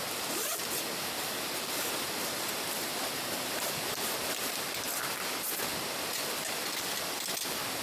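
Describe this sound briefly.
Gear being handled in a van's cargo area: scattered clicks, knocks and rustles.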